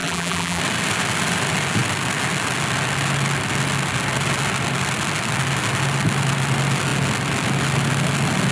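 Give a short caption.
Black Cat Summer Rain ground fountain firework spraying sparks with a steady, loud hiss.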